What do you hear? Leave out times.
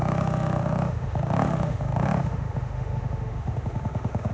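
Yamaha YZ250F's 250 cc four-stroke single-cylinder engine running as the bike pulls away in first gear, its note rising and falling with uneven throttle.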